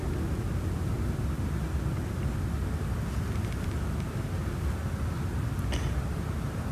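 Steady low background rumble, with a faint tick about five and a half seconds in.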